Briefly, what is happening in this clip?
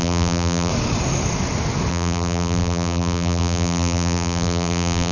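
Road traffic passing close by: motor scooters and cars driving past in a steady, even stream of engine and tyre noise.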